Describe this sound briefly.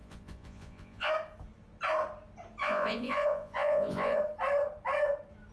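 A pet dog barking over and over in quick runs of short, sharp barks.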